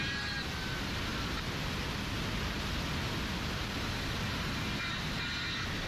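Corded circular saw cutting along a clamped straight-edge guide through a thin wooden sheet, running steadily under load the whole time.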